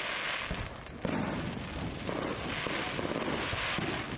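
Fireworks going off: aerial shells bursting and crackling, with a loud bang about a second in.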